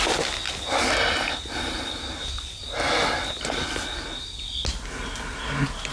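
Footsteps and rustling as someone moves over a debris-strewn floor, loudest at the start and softer after, with a single sharp click about four and a half seconds in.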